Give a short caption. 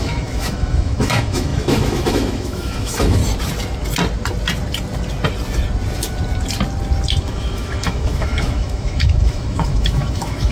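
Spoon clicking and scraping against bowls during eating, with wet mouth sounds of eating in between.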